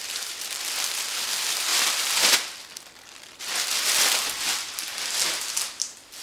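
Crinkly wrapping being handled and rustled in several spells, with a short pause about two and a half seconds in.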